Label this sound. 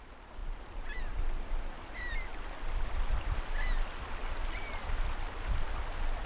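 river water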